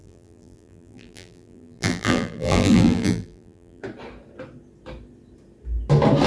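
Kitchenware being handled: a strainer of juiced pulp and a plastic bowl used as a funnel are lifted off a bottle and set down. The sound comes in two bouts, about two seconds in and about six seconds in, with a few small knocks between. The second bout opens with a low thump.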